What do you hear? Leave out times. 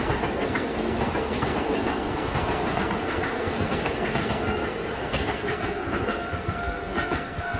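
A railway level-crossing warning bell rings in a steady repeating pattern.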